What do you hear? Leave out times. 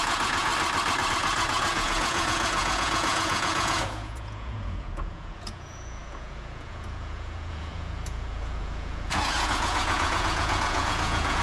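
A few clicks.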